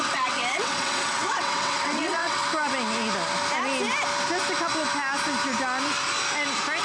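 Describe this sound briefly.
Bissell Spot Clean Pro portable carpet deep cleaner running, a steady motor-and-suction whir with a constant hum, as its hose tool scrubs and extracts a muddy stain from carpet.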